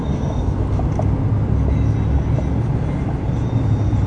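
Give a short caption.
Steady low rumble of road traffic going past.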